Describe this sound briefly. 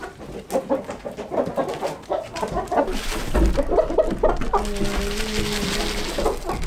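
Chickens clucking, many short clucks.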